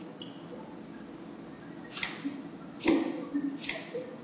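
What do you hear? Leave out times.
Clicking of a computer mouse and keyboard while working in CAD software.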